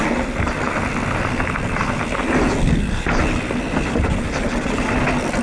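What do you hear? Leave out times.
Mountain bike descending a dry dirt forest trail at speed: continuous rattling, tyre noise on dirt and repeated knocks as it runs over roots and bumps.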